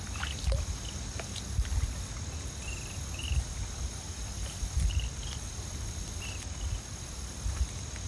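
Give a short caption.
Juvenile whooping cranes wading and foraging in shallow water: soft sloshing and splashing, scattered sharp clicks and rustles, and faint short high chirps throughout.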